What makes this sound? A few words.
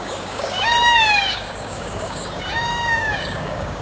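bird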